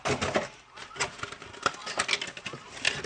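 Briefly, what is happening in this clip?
Foil Yu-Gi-Oh booster pack wrapper crinkling and being torn open by hand, a run of irregular crackles and sharp clicks.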